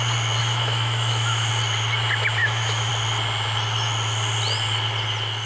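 Rural evening outdoor ambience: a steady low hum under a continuous high-pitched chirring chorus, with a few short bird chirps around the middle and one rising chirp near the end.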